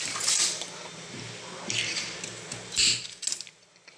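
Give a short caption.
A few clinks and knocks of small hard objects being handled.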